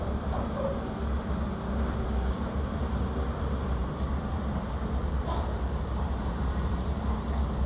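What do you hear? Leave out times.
Diesel engines of an excavator and dump trucks running steadily at a low rumble.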